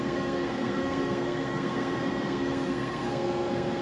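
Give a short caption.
Kaeser AS 20 T rotary screw air compressor running steadily: a constant machine hum with several held whining tones.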